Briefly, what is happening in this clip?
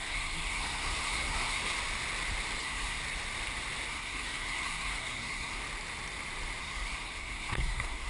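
Fast river water rushing and splashing steadily around a stand-up paddleboard running a rapid.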